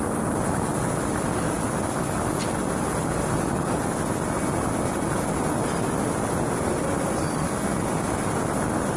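Crankshaft grinding machine running steadily with a Ford V8 crankshaft turning between its chucks during regrinding: an even, continuous mechanical noise.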